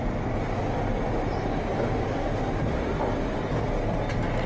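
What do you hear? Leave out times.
Steady, loud workshop rumble, like a running machine, filling the background.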